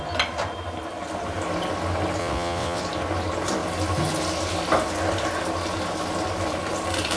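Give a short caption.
Sweet potato dough pieces deep-frying in hot vanaspati ghee in an aluminium kadhai on a low flame: a steady bubbling sizzle. A few light clinks from a wire slotted spoon against the pan.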